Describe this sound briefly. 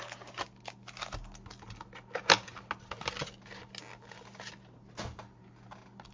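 Baseball card packaging being torn open and crinkled by hand, with scattered clicks and rustles of the cards and wrappers being handled. A faint steady hum runs underneath.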